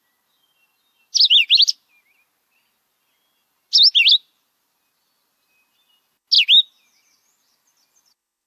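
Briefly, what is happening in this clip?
Philadelphia vireo singing.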